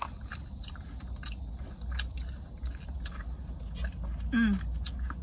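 Chewing candied fruit with a hard candy shell: irregular small crisp crunches as the sugar coating breaks, over a steady low hum. A short voiced 'mm' falls in pitch a little before the end.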